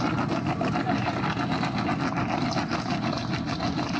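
A 4x4 vehicle's engine running steadily at a constant speed.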